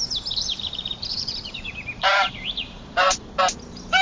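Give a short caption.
Birds calling.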